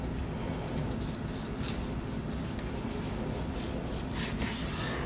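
Long slicing knife sawing through the glazed, crusted bark of a smoked ham on a wooden cutting board: faint scraping strokes that are strongest near the end, over a steady low background hum.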